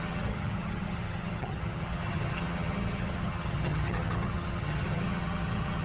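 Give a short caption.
John Deere 410B backhoe's diesel engine running steadily while the hydraulics work the boom and bucket, the engine note shifting slightly as the load changes.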